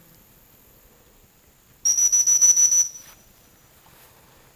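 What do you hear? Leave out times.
A dog barking in four runs of rapid barks, the loudest sound.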